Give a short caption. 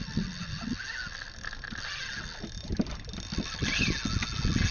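Spinning reel's drag slipping and buzzing as a hooked fish pulls line off against the bent rod.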